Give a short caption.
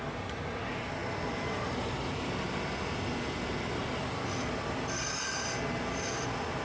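A Hybco relief grinder's spindle and shop dust collector running steadily while the wheel is dressed at 45 degrees with a diamond dresser.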